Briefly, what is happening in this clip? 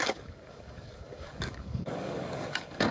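Skateboard wheels rolling over rough asphalt in several separate runs, each broken by a few sharp clacks of the board popping, striking the wooden ledge and landing.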